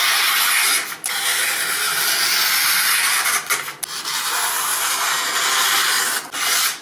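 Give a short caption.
Freshly sharpened deba knife slicing through a sheet of paper as a sharpness test.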